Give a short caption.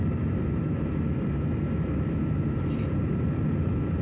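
Cabin noise of an Airbus narrow-body airliner climbing after take-off: the steady low roar of its jet engines and the airflow, with a few faint steady whining tones over it. A few faint clicks come and go.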